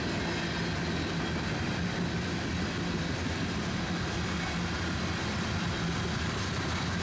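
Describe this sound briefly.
A freight train's cars rolling past, a loud steady noise of wheels on rail that runs on without a break.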